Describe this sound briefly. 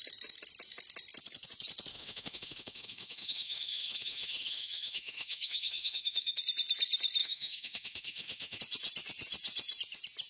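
Lovebird's long, very fast chattering trill, the 'ngekek' that Indonesian lovebird keepers prize.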